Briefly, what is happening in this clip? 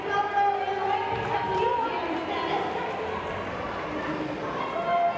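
Voices and chatter echoing in a large hall during a roller derby jam, with short high referee whistle blasts.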